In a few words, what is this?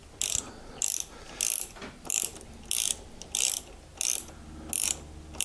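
ratchet wrench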